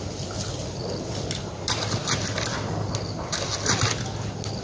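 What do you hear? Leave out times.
Long-handled hoe chopping and scraping into bare dirt.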